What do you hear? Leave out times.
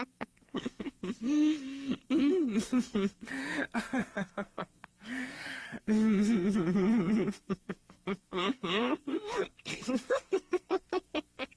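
A woman laughing hysterically and without letup.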